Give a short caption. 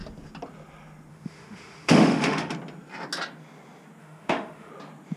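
Scrap aluminum and steel framing pieces clanging onto a pile of metal in a pickup truck bed.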